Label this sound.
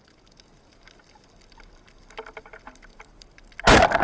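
water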